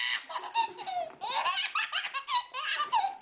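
A baby laughing hard: a long high squeal that breaks off about half a second in, then short bursts of belly laughter one after another.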